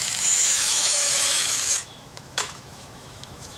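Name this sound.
drill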